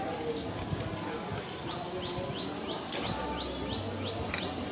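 A bird calling in a steady series of short falling chirps, about three a second, with one sharp click about three seconds in.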